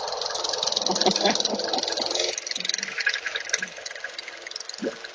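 Petrol push lawn mower running as it cuts grass, a steady rattling hum that drops away about halfway through.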